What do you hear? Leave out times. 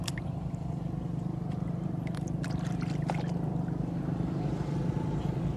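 A small engine drones steadily throughout.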